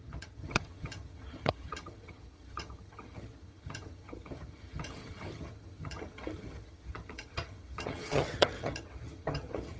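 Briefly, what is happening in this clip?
Scattered light clicks and knocks, irregularly spaced, from metal parts of a walk-behind tractor and its snowblower attachment being handled around the hitch and belt drive, with the engine off.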